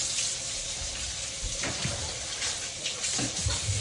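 Kitchen faucet running into the sink while a chunk of meat is rinsed under the stream, with a few soft knocks about halfway through and again near the end.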